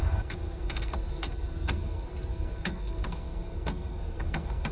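Scattered sharp clicks and light taps of signal cables and their ties being handled and repositioned inside a metal traffic signal cabinet, at an irregular pace, over a steady low rumble and a faint steady hum.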